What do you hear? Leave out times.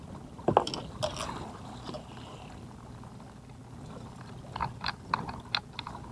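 Scattered sharp clicks and knocks from a netted kokanee salmon being unhooked and the landing net and tackle being handled in the bottom of a small boat.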